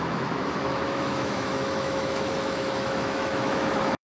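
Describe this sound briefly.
A MAN TGM fire engine's diesel engine running steadily at idle, with a held hum.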